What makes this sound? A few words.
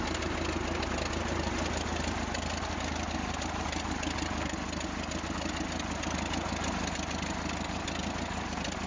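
tractor engine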